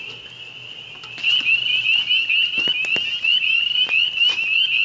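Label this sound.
frog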